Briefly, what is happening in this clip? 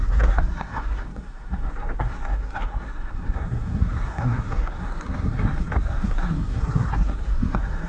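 Wind noise on the action camera's microphone, with mountain bike tyres running over dirt and loose stones and the bike rattling and clattering over roots and rocks during a fast downhill trail descent. Many short knocks and clicks sit on top of the continuous rush.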